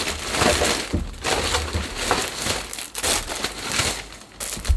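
Plastic supermarket carrier bags rustling and crinkling as groceries are pulled out of them, with a few sharp knocks in between.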